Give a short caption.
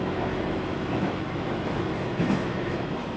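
Onboard running sound of a KiHa 120 diesel railcar.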